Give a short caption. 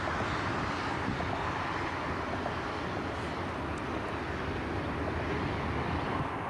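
Steady distant rumble of a CSX double-stack intermodal freight train rolling along the shoreline.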